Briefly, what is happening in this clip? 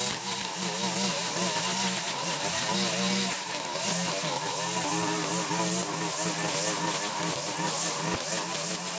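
Petrol string trimmer (weed eater) running at cutting speed, its engine note wavering up and down as it works through grass.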